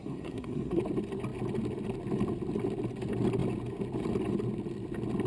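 Steady rumble and rattle of wheelchair wheels rolling over a dirt trail, picked up close by a camera riding along on the moving chair.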